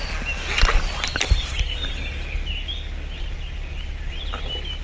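Small birds chirping in the background, with a short swish and a sharp click about one and a half seconds in.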